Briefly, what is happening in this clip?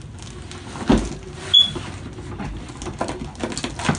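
Hands handling a cardboard shipping box, scratching and picking at its packing tape.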